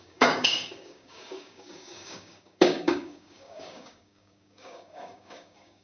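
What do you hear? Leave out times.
Workshop handling sounds of wooden parts and hand tools on a wooden workbench.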